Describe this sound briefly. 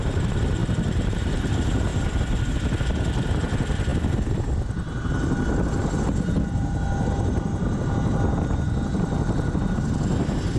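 CH-47F Chinook's tandem rotors and twin turboshaft engines running loud and steady in a low hover, with rotor-wash rushing over the open crew door.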